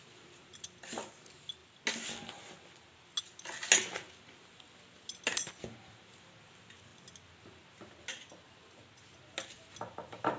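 Chopped raw mango pieces coated in salt and chilli powder being mixed in a steel bowl: irregular scrapes, rustles and knocks against the bowl's metal, a few seconds apart.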